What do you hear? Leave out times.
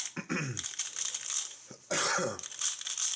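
A plastic 3x3 speedcube being turned in quick clattering bursts as it is set back to the scramble.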